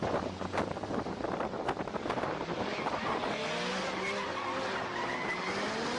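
Convertible sports car sliding through a turn, its tyres skidding while the engine revs up and down in pitch from about three seconds in, over heavy road and wind noise.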